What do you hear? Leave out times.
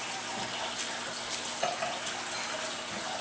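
Aquarium water circulation running steadily: a constant rush and splash of water into the tank, with a low, even pump hum underneath.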